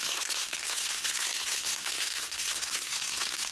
Sound effects > Natural elements and explosions
250710 20h27 Esperaza Place de la laïcité - Southern side - Close-up of bottom of fountain - MKE600
Subject : Recording the fountain from Place de la laicité in Esperaza. Here focusing on the bottom of the fountain where the water splats on the sothern side. Sennheiser MKE600 with stock windcover P48, no filter. Weather : Processing : Trimmed in Audacity.